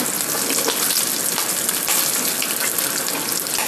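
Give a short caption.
Bacon strips frying in fat in a non-stick pan: a steady sizzle full of small crackling pops from the spattering grease.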